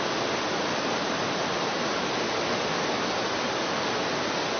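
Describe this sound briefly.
Tall mountain waterfall plunging down a rock cliff: a steady, unbroken rush of falling water.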